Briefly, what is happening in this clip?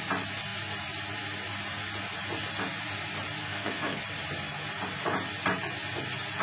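Food sizzling in a frying pan over a gas flame, with a metal utensil stirring and scraping against the pan.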